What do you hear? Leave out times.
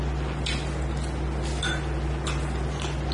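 Fingers mixing rice and cabbage curry on a stainless steel plate.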